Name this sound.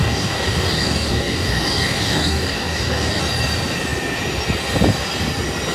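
passenger train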